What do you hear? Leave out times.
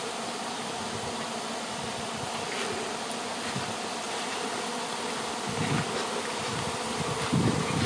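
A swarm of honey bees in flight, settling into a cluster on a branch: a steady, dense hum of many bees.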